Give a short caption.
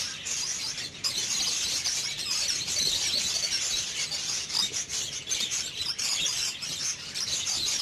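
Many small birds chirping and chattering at once.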